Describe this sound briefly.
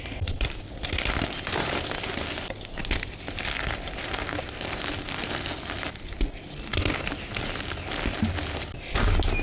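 Reformed gym chalk crushed and crumbled in bare hands: irregular crunches and sharp snaps as chunks break, with soft powdery crumbling between them.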